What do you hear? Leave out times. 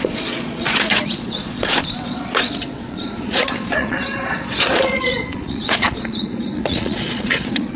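Scattered knocks and scrapes of a trowel and hands working soil mix in a metal basin.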